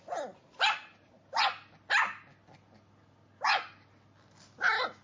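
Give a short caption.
Keeshond puppies yapping back and forth at each other.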